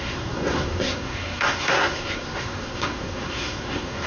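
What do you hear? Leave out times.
Intermittent handling noises on a desk: scattered clicks, knocks and rustles as packaging, a plastic bag and papers are moved about.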